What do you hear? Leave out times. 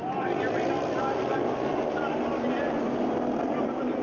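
Several speedway motorcycles racing, their single-cylinder engines running hard throughout, with the pitch rising and falling as the bikes accelerate through the turns and pass by.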